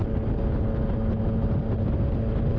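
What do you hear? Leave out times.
Vehicle engine holding a steady cruising speed under heavy wind and road rush, its pitch barely changing.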